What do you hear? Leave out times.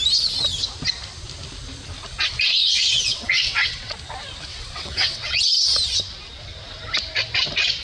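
Baby macaque screaming while its mother pins it on its back.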